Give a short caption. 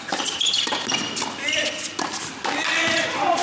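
Scattered sharp knocks of a tennis ball bouncing on an indoor hard court, over a low murmur of crowd voices in a large hall.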